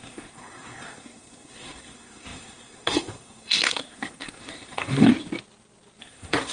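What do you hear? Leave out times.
Water and sourdough starter being stirred with a hand utensil in a mixing bowl.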